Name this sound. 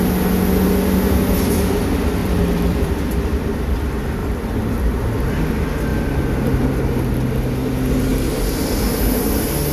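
car engine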